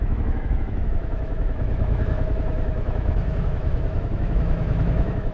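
Suzuki V-Strom motorcycle engine running steadily at low speed, recorded on board the bike, with a dense low rumble and a faint steady whine over it.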